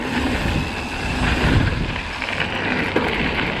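Mountain bike rolling at speed down a dirt trail and onto a gravel road: rumble of the tyres over the ground, with wind buffeting the microphone.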